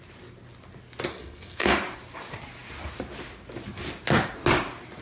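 Cardboard box being pulled open by hand: three sharp cracks as the flaps give way, the loudest about two seconds in and two more close together near the end, with softer scraping and rustling of the cardboard between.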